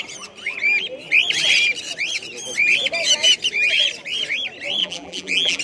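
A cage of budgerigars chattering: a steady stream of quick, overlapping short chirps that rise and fall, several a second, without a break.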